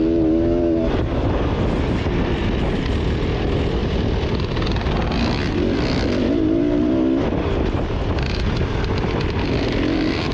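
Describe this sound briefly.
Dirt bike engine revving up and down as it is ridden on a trail, its pitch rising and falling again and again with the throttle, over a steady rushing noise.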